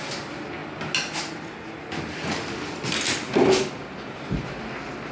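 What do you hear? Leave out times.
Tools and stone pieces being handled and set down on a stone tub deck: a scattered series of short, hard knocks and clinks.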